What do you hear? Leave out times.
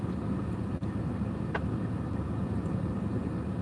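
Steady low rumble inside a stationary car.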